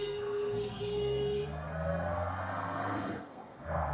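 Road traffic: a car drives past at low speed with a low engine hum, which fades about three seconds in, and a box truck's engine comes in near the end. A steady high tone sounds through the first second and a half.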